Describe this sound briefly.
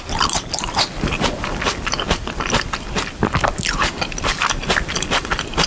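Close-miked biting and chewing of seedless Black Sapphire grapes, eaten whole with their skins, heard as a dense run of short clicks throughout.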